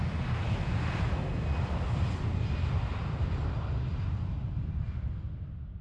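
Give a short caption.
Aircraft flying past.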